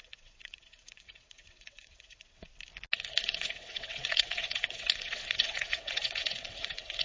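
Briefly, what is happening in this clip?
Underwater sound picked up by a camera in its waterproof housing: a steady hiss crowded with small clicks and crackles.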